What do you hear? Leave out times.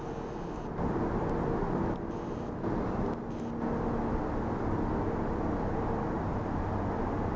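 Steady low drone of a distant engine, with faint steady pitched tones over a low rumble.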